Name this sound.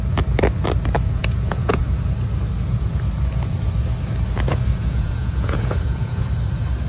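landscape fabric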